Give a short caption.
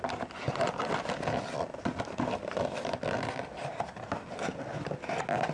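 Cardboard box and its paper insert handled and opened by hand.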